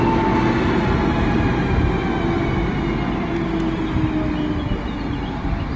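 Koleje Dolnośląskie Newag Impuls multiple-unit train pulling away from the platform. Its motor whine slowly falls in pitch and fades over a low rumble as the train recedes.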